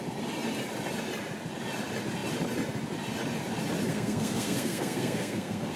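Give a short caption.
A WAP-5 electric locomotive and its train of passenger coaches pass close by at speed.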